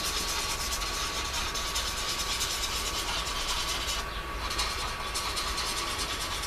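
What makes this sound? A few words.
pencil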